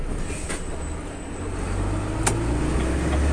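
Heavy truck's diesel engine heard from inside the cab, running with a low hum that builds and rises gently in pitch in the second half as it pulls through a roundabout. There is one sharp click about halfway through.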